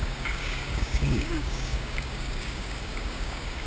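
Water lapping against a paddleboard hull as it is paddled through choppy water, over a steady low rumble, with a short vocal sound about a second in.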